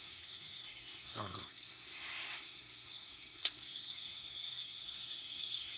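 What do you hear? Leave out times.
Night insects chirring in a steady, high, fast-pulsing trill, with occasional short chirps and a few scattered sharp clicks and soft knocks.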